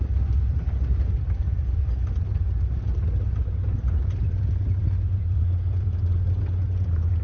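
Side-by-side UTV's engine running steadily under way, heard from on board as a constant low drone.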